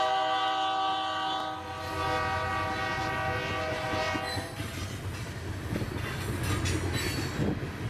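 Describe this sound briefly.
Multi-note air horn of a GE diesel freight locomotive blowing three long blasts over its engine rumble.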